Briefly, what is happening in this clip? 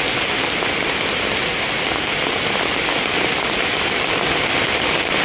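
Steady rain falling, an even hiss with scattered sharper drop ticks.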